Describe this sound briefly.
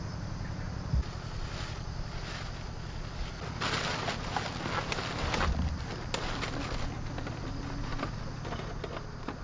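Metal clattering and scraping as a stainless-steel tray is handled and set down on gravel, with gravel crunching underfoot.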